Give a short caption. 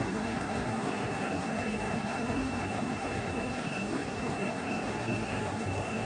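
Automatic band saw toilet paper roll cutting machine running steadily.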